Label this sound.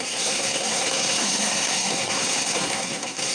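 sewing machine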